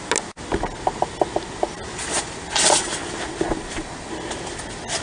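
Handling noise as the camera is set up close to the face: a sharp click, then a quick run of about six light ticks and a brief rustle.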